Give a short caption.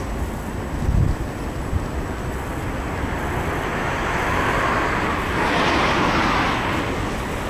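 Two vehicles passing one after the other.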